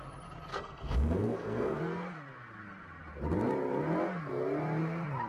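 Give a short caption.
Opel Manta rally car's engine revving up and down repeatedly through gear changes as it works around a tight corner at low speed.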